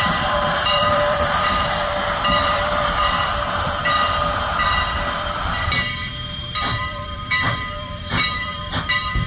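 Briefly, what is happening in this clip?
Strasburg Rail Road No. 89, a 2-6-0 steam locomotive, moving slowly.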